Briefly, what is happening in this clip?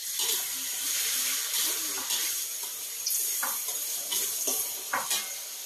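Food sizzling in hot oil in a steel wok, with a metal spatula scraping and knocking against the wok as the food is stirred.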